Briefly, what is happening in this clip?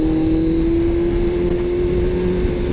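Kawasaki Z750R's inline-four engine idling at a standstill.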